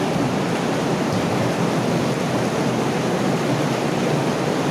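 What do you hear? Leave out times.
Steady rush of water running through a rock-walled mine drainage culvert.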